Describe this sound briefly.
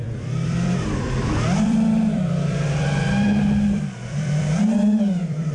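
FPV racing quadcopter's four brushless motors (LD Power FR2307, 2450 KV) with four-blade props, whining and swinging up and down in pitch as the throttle changes.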